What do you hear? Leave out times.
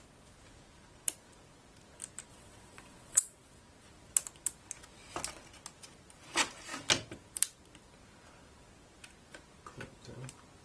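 Small plastic clicks and taps of laptop parts being handled and pressed into place in the chassis, at irregular intervals.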